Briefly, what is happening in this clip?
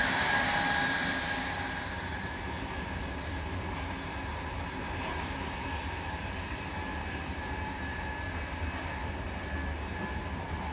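Running noise of an ÖBB Nightjet train heard from inside its cars: a steady low rumble.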